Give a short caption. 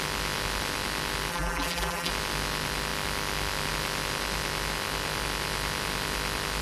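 Steady hiss with a constant electrical mains hum, unchanging throughout; no speech or other sound comes through.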